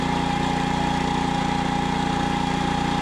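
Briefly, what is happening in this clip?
Engine of a PermaGreen stand-on spreader-sprayer running steadily as it drives across a lawn, with a constant high whine over the engine hum.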